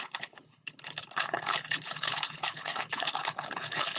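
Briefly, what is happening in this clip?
Cellophane shrink-wrap crackling as it is peeled off a card deck's box.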